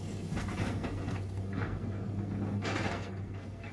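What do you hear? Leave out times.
Excavator engine running steadily, heard from the cab, with repeated clunks and knocks as the bucket and thumb grab and break up brush.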